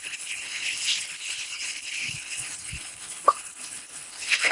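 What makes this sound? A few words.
sizzling wok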